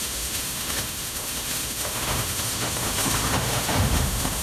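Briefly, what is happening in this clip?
Homemade white flare of potassium nitrate, sulfur and flake aluminium burning with a steady sizzling hiss, now and then spurting louder for a moment.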